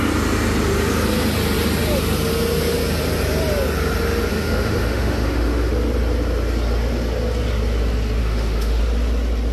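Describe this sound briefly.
Truck engines running hard under load on a steep dirt climb, with a light truck straining as it tows another truck uphill. Voices can be heard behind the engine noise.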